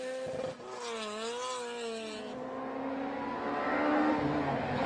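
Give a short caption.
Rally cars, a Renault Clio and a Peugeot 207, taken hard through a tarmac hairpin one after another, engines revving high and dropping with each gear change and lift. Tyres squeal at times through the corner.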